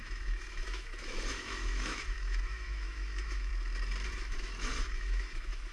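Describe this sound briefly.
Dirt bike engine revving up and down as it is ridden, its pitch climbing several times, under heavy wind rumble on the microphone.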